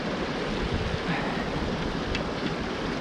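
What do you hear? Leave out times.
A small mountain stream rushing steadily over stones and a little cascade, with a low rumble of wind on the microphone underneath.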